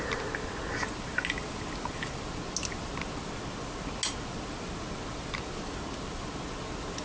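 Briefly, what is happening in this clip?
A glass with ice handled at the table: a few faint soft clicks.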